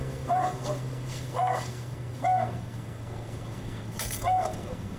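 A dog barking in short single barks, about one a second, over a steady low hum.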